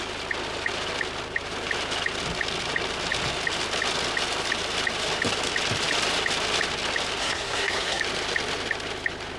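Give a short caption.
Rain pattering on a parked car's windows and body.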